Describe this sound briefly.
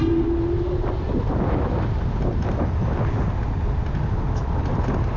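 Wind buffeting the microphone and road rumble while riding a Segway GT2 electric scooter.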